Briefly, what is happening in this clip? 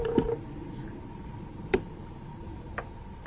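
Close handling noise.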